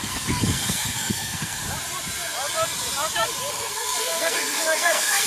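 Steady hiss from a city bus's burning engine compartment as it pours smoke, growing a little louder toward the end, with a crowd of bystanders talking over it.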